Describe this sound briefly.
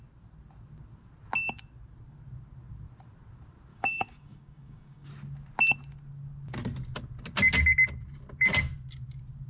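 Keypad beeps of an Autel AutoLink AL619 handheld scan tool.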